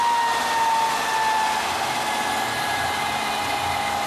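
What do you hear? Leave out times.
Electric-converted Suzuki GSX-R150 motorcycle on a chassis dyno making a full-power run.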